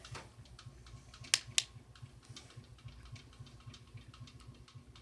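Handling noise: faint irregular clicks and rubbing as a plush pillow and the phone are handled close to the microphone, with two sharp clicks close together about one and a half seconds in, over a low hum.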